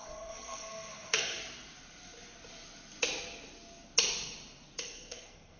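Plastic wall rocker light switch clicking sharply as it is pressed, about five separate clicks a second or so apart.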